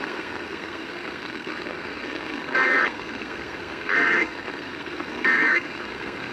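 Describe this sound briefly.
Emergency Alert System end-of-message code.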